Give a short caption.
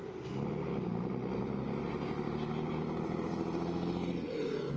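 Heavy diesel trucks passing one after another, their engines pulling with pitch rising and falling as they change gear.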